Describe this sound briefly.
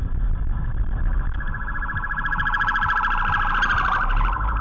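Steady low rumble of a vehicle driving, heard through a dashcam's microphone.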